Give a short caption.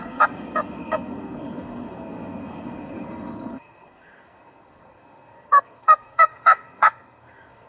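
Turkey yelping.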